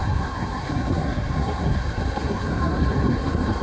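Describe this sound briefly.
Ford tractor's diesel engine running steadily under load as it pulls a reversible plough through the soil.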